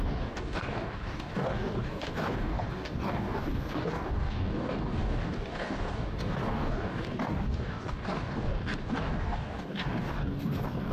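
Paddle strokes of a two-person marathon racing canoe: the blades catch and pull through the water in a steady rhythm, with a short splash about every second, over water rushing along the hull and wind buffeting the microphone.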